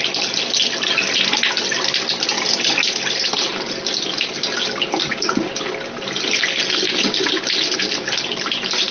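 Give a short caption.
Waterfall-spout basin faucet running a steady stream into the sink.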